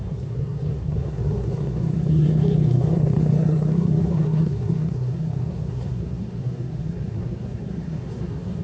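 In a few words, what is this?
vehicle engine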